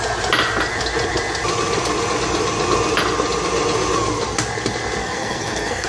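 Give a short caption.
Electric stand mixer running steadily, beating creamed butter and sugar as eggs go in one at a time. Several sharp taps and clicks, eggs being cracked against a glass bowl.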